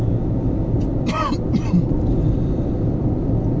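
Steady rumble of road and engine noise inside a moving car's cabin, with a short vocal sound about one and a half seconds in.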